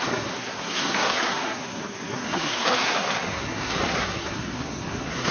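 Small waves washing against the shore, a soft rush that swells every second or two, with wind on the microphone rumbling more heavily from about three and a half seconds in.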